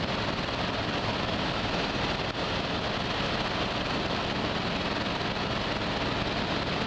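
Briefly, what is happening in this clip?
Helicopter in flight heard from on board: loud, steady engine and rotor noise mixed with rushing air.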